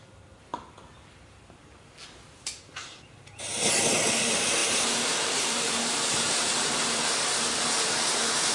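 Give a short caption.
Scattered sharp clicks and taps.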